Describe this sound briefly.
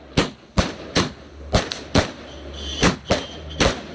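Fireworks going off in a barrage.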